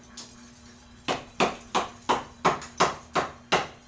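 Hammer blows in a quick, even run, about three a second, after a short pause about a second in.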